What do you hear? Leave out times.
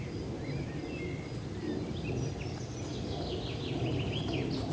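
Small birds chirping and trilling over a steady low outdoor background noise, with an insect's faint, evenly pulsing high trill.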